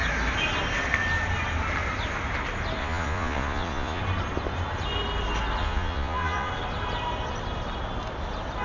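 Steady outdoor city background: a low rumble with faint, scattered short high chirps and tones over it.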